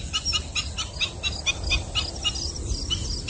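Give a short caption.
Lakeside ambience of many small birds chirping and calling in quick short notes, with a faint steady high insect trill and a low rumble underneath.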